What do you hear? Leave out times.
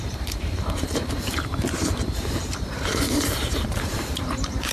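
A person biting and chewing peeled grapefruit segments close up: short mouth clicks and soft rustles of the flesh.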